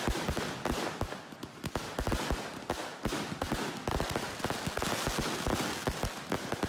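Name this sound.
fireworks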